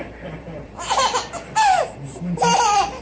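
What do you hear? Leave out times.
A baby laughing over and over in short, high-pitched bursts of giggles with brief pauses between them.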